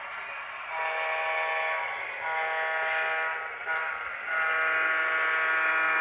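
Sampled Wabco E2 air horn from a Soundtraxx EMD-2 sound decoder in an HO scale EMD SW1 switcher, played through the model's miniature speaker: three blasts, the last the longest, as the locomotive approaches a road crossing.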